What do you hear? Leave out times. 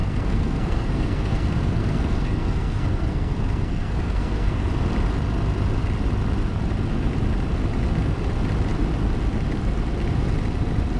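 1982 BMW R100RS's air-cooled flat-twin engine running steadily at cruising speed, under a constant rush of wind noise over the microphone.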